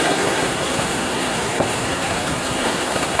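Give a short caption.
Steady hiss of heavy rain mixed with the sizzle of krupuk crackers frying in hot oil in a wok, with a few faint short chirps.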